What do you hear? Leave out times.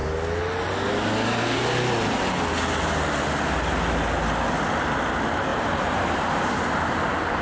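Steady rumble and hiss of road traffic.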